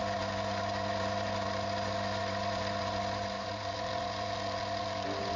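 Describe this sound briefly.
Sieg C2-300 mini lathe running: its variable-speed motor and spindle, on newly fitted tapered roller bearings, make a steady hum with a whine.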